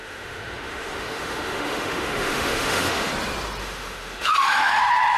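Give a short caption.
A car approaching.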